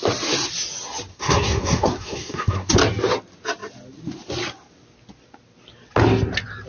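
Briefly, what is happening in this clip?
Comic books being handled: paper covers rustling and sliding against each other in a string of short handling sounds.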